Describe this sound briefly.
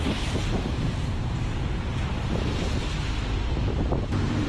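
Car driving on a rain-soaked road: a steady low rumble of wind on the microphone and tyre noise.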